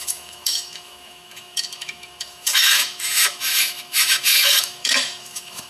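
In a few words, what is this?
scriber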